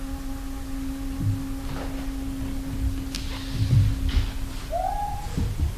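A small wooden flute holds one long, steady low note for about four seconds. After a short break it plays a brief higher note that slides upward. A few soft low thuds sound underneath.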